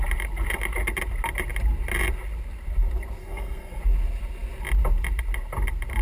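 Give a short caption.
Sailing yacht underway: wind rumbling on the microphone and water rushing past the hull, with scattered knocks and clicks from deck gear.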